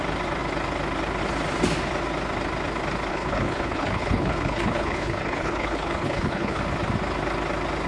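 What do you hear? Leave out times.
Diesel engines of parked fire engines idling with a steady hum.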